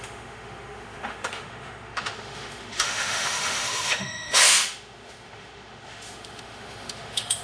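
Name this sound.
impact wrench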